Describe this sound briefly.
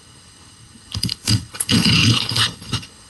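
Handling noise as a die-cast model car is moved and set down on a table.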